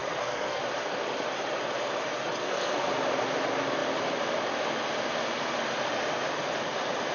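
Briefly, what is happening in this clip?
Steady rush of tyre roar and wind from under a moving Jeep Wrangler LJ Unlimited Rubicon's front axle, heard from a microphone right by the wheel.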